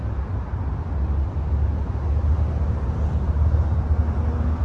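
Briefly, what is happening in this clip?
Steady low rumble of vehicle noise with no distinct event.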